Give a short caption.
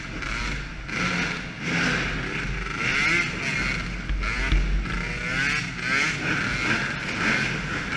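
Small DRR 50 youth quad's engine, close to the camera mounted on the machine, revving up and down over and over as the throttle is worked around the dirt track.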